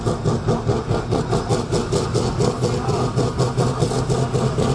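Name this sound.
tractor engine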